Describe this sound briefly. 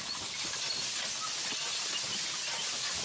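A horse-drawn New Holland side-delivery hay rake working through cut hay: a steady swishing hiss with a constant clatter of clicks and rattles from the turning tine reel and the metal frame.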